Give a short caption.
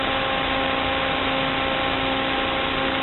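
Steady hiss with a constant electrical hum of several fixed tones. It does not rise or fall with the quad's manoeuvres: this is interference noise on an FPV video link's recorded audio track, not the motors.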